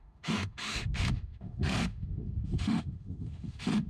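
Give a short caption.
About nine short, rasping scrapes at irregular intervals: hands and a tool working on a wooden wood duck box during its repair.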